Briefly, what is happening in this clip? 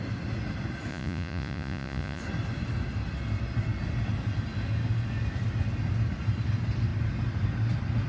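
Freight cars of a CSX intermodal train, flatcars with trailers and double-stack well cars, rolling past.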